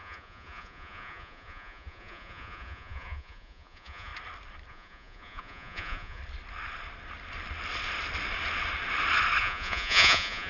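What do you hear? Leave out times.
Skis running through deep powder snow, with wind rumble on a helmet-mounted camera's microphone; the noise grows louder as the skier picks up speed.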